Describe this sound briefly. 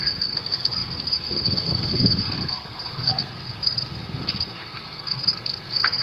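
Insects chirring in a steady, high-pitched drone.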